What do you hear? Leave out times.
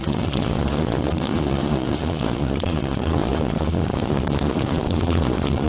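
Strong wind buffeting the microphone aboard a Hobie 20 catamaran sailing fast, over the steady rush of water past the hulls.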